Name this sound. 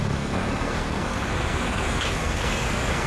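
road traffic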